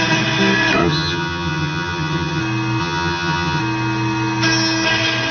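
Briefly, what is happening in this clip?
CNC rotary engraving machine engraving a glass champagne bottle: a steady motor whine with several held tones.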